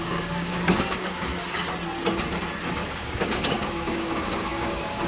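Automated side-loader garbage truck running with its gripper arm raised, tipping a wheelie bin into the hopper: a steady hum from the engine and hydraulics, with a few sharp clicks and knocks.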